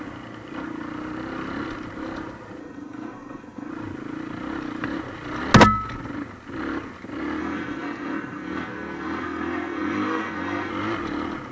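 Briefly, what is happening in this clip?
A motorcycle engine runs steadily while riding along a dirt track, its pitch wavering with the throttle.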